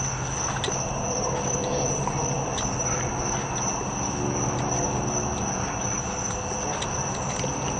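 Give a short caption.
Crickets trilling in a steady, unbroken high-pitched chorus.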